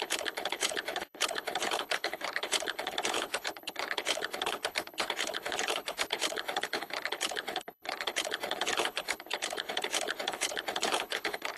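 Rapid typing: a dense, irregular run of key clicks that goes on throughout, with a brief pause about seven and a half seconds in.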